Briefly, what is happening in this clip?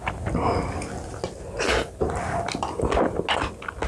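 Close-miked eating sounds of a man eating Spam curry rice: soft, irregular chewing and mouth clicks.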